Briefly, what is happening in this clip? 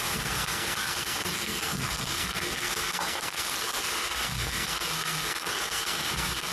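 Spinach frying gently in oil in a metal karahi, a steady soft sizzle, while a wooden spatula stirs and scrapes through it to mix in salt.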